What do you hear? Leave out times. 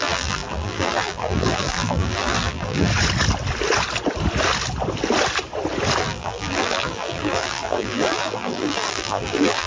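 Shallow seawater swishing and lapping around bare feet.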